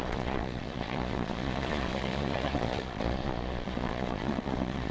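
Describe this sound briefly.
Passenger coach of the Aravali Express running at speed on the track: a steady low rumble of wheels on rails, with occasional clicks over the rail joints.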